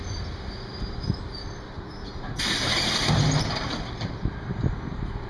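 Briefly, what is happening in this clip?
ET2M electric multiple unit rolling in along the platform and slowing to a stop, its rumble fading.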